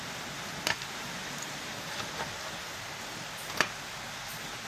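Light clicks and knocks of a plastic security-camera housing being handled, the sharpest nearly four seconds in, over a steady background hiss.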